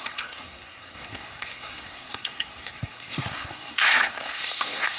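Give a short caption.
Beef tripe sizzling as it fries in a wide black metal pan, with a spatula and knife scraping and knocking against the pan at irregular moments as it is stirred.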